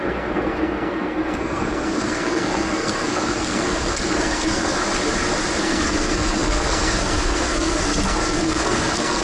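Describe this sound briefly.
Water rushing steadily over a steady low hum.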